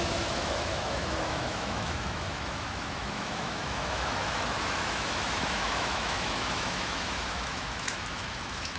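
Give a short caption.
Heavy rain pouring down.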